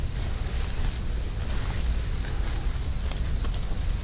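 Insects chirring in a steady, unbroken high-pitched band, with a few faint rustles of pine-needle litter as a matsutake mushroom is worked loose by hand.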